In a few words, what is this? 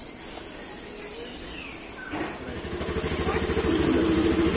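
vehicle engine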